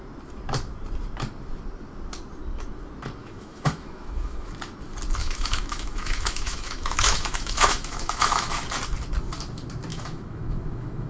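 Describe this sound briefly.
Trading cards clicking and snapping as they are handled and set down.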